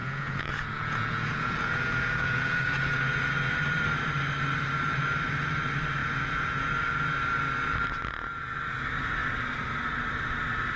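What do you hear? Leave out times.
Snowmobile engine running under way, heard from on the sled itself.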